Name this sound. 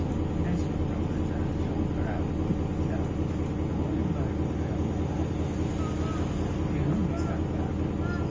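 traffic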